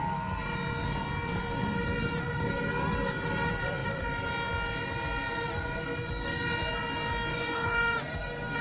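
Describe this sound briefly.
Motorcade traffic: several horns held in steady tones at once over the rumble of car and motorbike engines.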